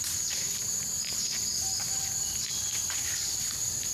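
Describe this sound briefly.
Tropical forest insects: a steady high-pitched drone with scattered short chirps and clicks.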